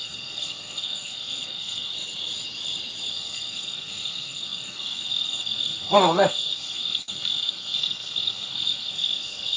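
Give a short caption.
Night insects trilling steadily in a high, evenly pulsing chorus.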